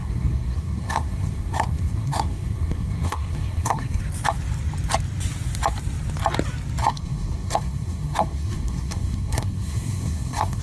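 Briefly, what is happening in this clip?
A cleaver chopping on a wooden cutting board.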